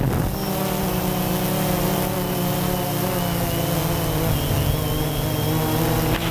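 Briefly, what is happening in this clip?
DJI Phantom 2 quadcopter's electric motors and propellers buzzing steadily in flight, picked up by the camera mounted on it, with the pitch wavering slightly as the motors adjust. Wind rushes over the microphone.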